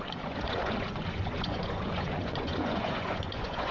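Water sloshing and splashing in swells about once a second, over a steady low rumble.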